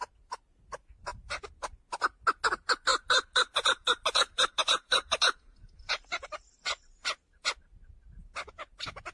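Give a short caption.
Red-legged partridge calling.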